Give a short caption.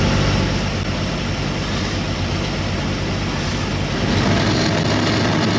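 Sumitomo HA60C asphalt paver's diesel engine running steadily at work.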